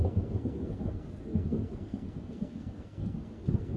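Thunder rolling: a long, loud, low rumble that follows a sudden clap just before, and swells again near the end.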